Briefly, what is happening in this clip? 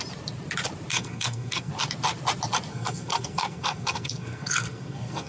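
Close-miked eating of cream-sauced tteokbokki with chewy jjolmyeon noodles: many small, wet chewing clicks and smacks.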